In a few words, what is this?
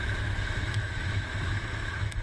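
kart engine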